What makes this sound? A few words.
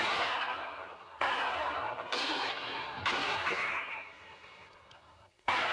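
gunshot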